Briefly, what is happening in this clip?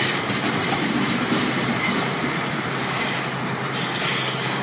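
Freight train of boxcars and gondolas rolling slowly by, its steel wheels squealing on the rails with scattered clacks over the joints. The train grows slowly quieter as it pulls away.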